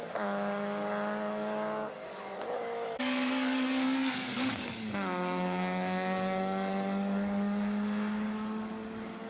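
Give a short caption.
Rally car engines under hard acceleration.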